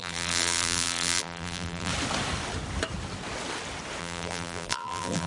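Cordless drill boring into an aluminium pipe, running for just over a second starting about half a second in, then stopping; wind and sea wash underneath.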